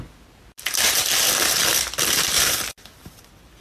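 Crinkling and crackling as a folded disposable face mask is handled and opened out, a dense burst about two seconds long starting about a second in. A short knock comes right at the start.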